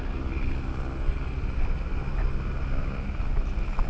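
A steady low engine drone, with wind rumbling on the microphone.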